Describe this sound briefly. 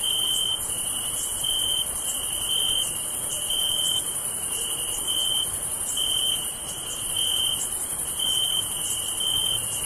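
Crickets chirping.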